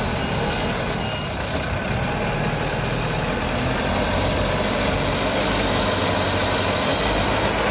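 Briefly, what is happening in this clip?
Engine of a 4.5-ton four-wheel-drive all-terrain forklift running under load as it works over rough, dug-up dirt ground. Its pitch rises and falls with the throttle.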